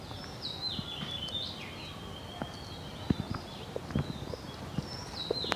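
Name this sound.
bird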